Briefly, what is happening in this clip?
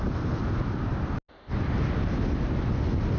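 Steady road and wind noise of a car driving at highway speed, heard from inside the car.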